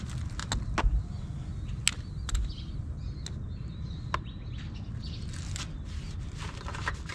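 A rag wiping and rubbing the truck cab's surface clean with glass cleaner, with scattered sharp clicks and taps. Birds chirp faintly in the background over a low, steady outdoor rumble.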